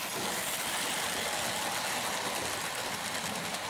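Steady mechanical running noise of model trains working on a layout.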